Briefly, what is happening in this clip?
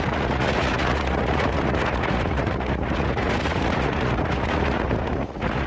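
Strong wind buffeting the microphone at the window of a moving steam-hauled train, with the train's own running noise underneath.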